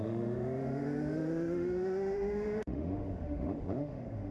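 Motorcycle engine accelerating, its pitch climbing steadily for nearly three seconds, then cut off abruptly; after the cut a motorcycle engine runs again with quick small rises and falls in revs.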